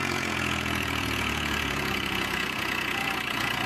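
Massey Ferguson 241 DI tractor's three-cylinder diesel engine running steadily with a loaded sugarcane trolley hitched behind. Its note dips slightly partway through.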